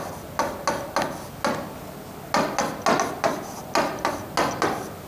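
A marker writing on a whiteboard: about fourteen sharp taps of the marker tip against the board, irregularly spaced, with a short pause near the middle.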